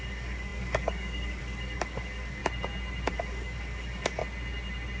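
Computer pointer-button clicks: six double clicks spread about a second apart, each a sharp press followed a split second later by the release.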